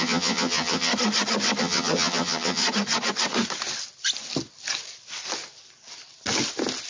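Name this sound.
hand saw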